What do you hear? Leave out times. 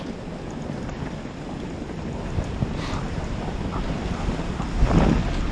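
Dog sled gliding along a groomed snow trail.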